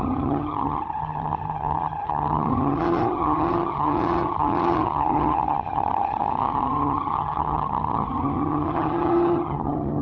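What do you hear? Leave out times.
Dodge Challenger SRT8's HEMI V8 revving up and dropping back again and again while drifting, with the tyres squealing steadily under it.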